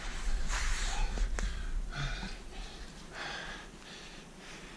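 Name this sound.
breathing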